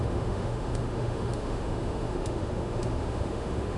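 Steady low hum of a ventilation fan, with a few faint, light clicks about a second apart as small items are handled.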